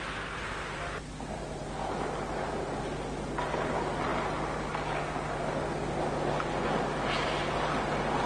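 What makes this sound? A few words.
ice skates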